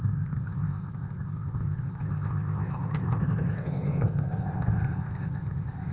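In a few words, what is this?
car engine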